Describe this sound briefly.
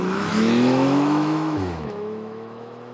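Car engine revving up.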